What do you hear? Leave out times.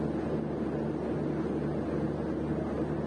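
Indian Railways diesel locomotive's engine running steadily up close with a low, even throb, as the locomotive draws up to couple onto the train.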